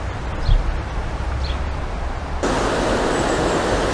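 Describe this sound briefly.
Outdoor ambience: a steady rushing noise.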